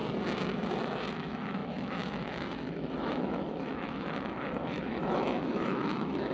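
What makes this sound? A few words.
jet engine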